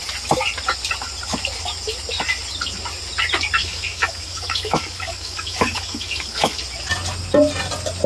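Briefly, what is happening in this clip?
Chickens clucking: many short, sharp clucks scattered through.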